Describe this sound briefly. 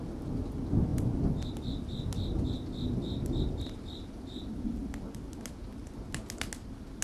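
Rolling thunder over steady rain.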